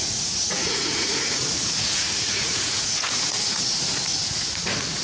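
Bat colony in a cave, a steady high chittering hiss with a few short sharp squeaks or clicks standing out in the second half.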